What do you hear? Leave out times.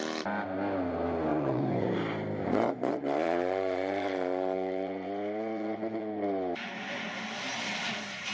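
Rally cars' engines at full throttle, including a Fiat 126p and a Renault Mégane. The pitch rises and falls repeatedly through gear changes and lifts, and the sound jumps abruptly from one car to another several times.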